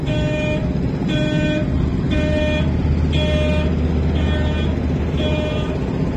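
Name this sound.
reversing alarm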